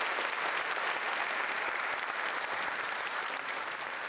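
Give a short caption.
Audience applauding, a dense steady clatter of many hands clapping.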